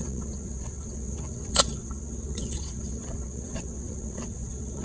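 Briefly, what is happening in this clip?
Steady high-pitched chorus of insects singing. Faint scattered ticks of chewing and a spoon sound under it.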